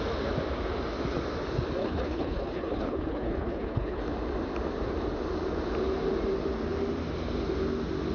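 Airbus A330 freighter's jet engines running on the runway, a steady rumble with a droning tone that strengthens a little after halfway, under storm wind and rain noise.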